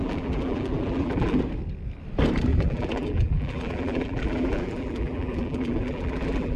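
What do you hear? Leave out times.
Propain Tyee enduro mountain bike being ridden fast down a dry dirt trail: a steady rush of tyres on dirt, broken by frequent cracks and clatters as the bike hits roots and rocks.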